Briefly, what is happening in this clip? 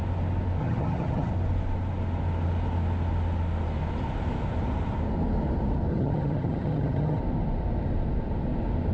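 A car driving along a road: steady engine and tyre rumble.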